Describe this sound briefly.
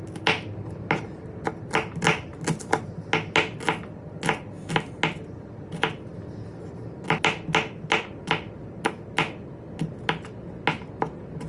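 Chef's knife chopping shallots and garlic on a thick round end-grain wooden chopping board: sharp knocks of the blade striking the wood.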